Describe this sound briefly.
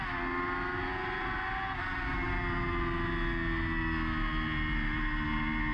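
Yamaha R6 600 cc inline-four racing engine at high revs, heard onboard the bike.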